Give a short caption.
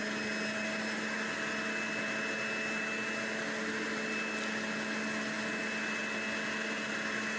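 Breville BJE510XL centrifugal juicer motor running with a steady whine as leftover pulp is re-juiced.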